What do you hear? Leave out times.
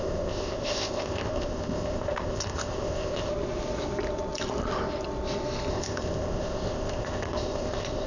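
Close-miked chewing of grilled rib-eye steak, with sharp clicks and scrapes of a steel knife and fork cutting on a ceramic plate.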